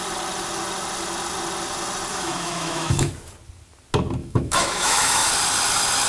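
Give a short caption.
DeWalt 20V XR cordless drill driving screws through a plastic ceiling supply register.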